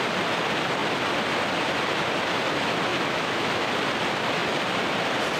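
Loud, steady rush of whitewater pouring over rocks in a mountain stream, close by.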